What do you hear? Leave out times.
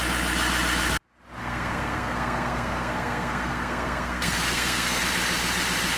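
A heavy-duty pickup tow truck's engine idling steadily.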